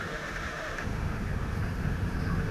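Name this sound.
vehicle engine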